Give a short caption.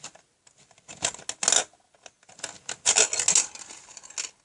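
Plastic spiral gumball machine being worked: clicks and clatter from the dispenser.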